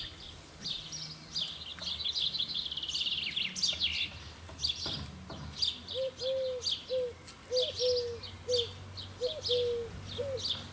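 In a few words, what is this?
birds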